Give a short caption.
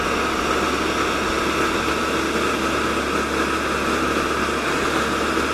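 Komatsu PC130-8 excavator's diesel engine running steadily at close range.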